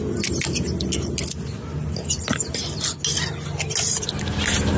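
Steel spoon clinking and scraping against a steel plate of rice and dal, with chewing between the strokes. A few sharp clinks, the loudest about four seconds in.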